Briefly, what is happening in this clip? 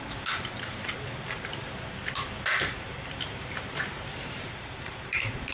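Boiled lobster shell being cracked and pulled apart by hand. Sharp cracks and snaps come at irregular moments, with the quieter handling sounds of picking out the meat in between.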